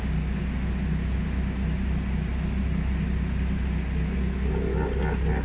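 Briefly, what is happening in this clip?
Night Safari tram moving along its route, heard from on board: a steady low hum and rumble of the vehicle in motion.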